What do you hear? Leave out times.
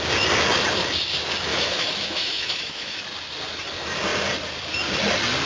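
Loaded coal cars rolling past on the rails.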